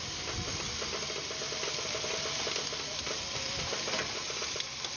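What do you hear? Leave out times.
Flanken-cut beef short ribs in Korean barbecue sauce sizzling steadily on a gas grill's grates.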